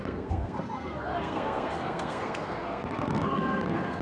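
Aerial fireworks shells bursting: a sharp bang about a quarter second in, then a quick run of several reports near the end as a new burst opens. Crowd voices carry on underneath.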